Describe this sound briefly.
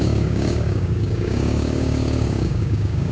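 All-terrain vehicle (ATV) engine running under way, its pitch rising and falling with the throttle.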